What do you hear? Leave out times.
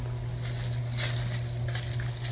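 Footsteps on a patio strewn with dry fallen leaves: about six short, soft crunches spread unevenly, over a steady low hum.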